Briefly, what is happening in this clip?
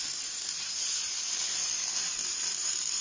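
Robotic MIG welding arc sizzling steadily as the torch runs along a tube-to-plate seam.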